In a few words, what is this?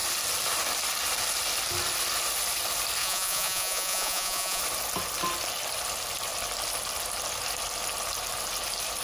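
frying onions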